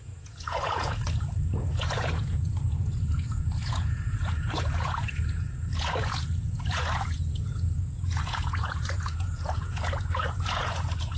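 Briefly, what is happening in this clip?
Shallow muddy water sloshing and splashing in short, irregular bursts as hands and legs churn through it.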